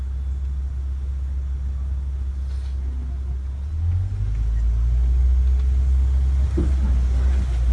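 Safari truck's engine running with a steady low rumble, growing louder about four seconds in as the truck moves off.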